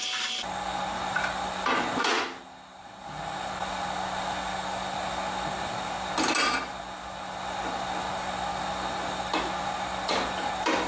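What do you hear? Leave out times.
Steady background hiss and hum with a few light clicks and knocks of metal table-saw parts being handled.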